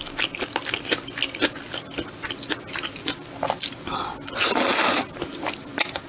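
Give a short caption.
Close-miked eating of spicy stir-fried squid and udon noodles.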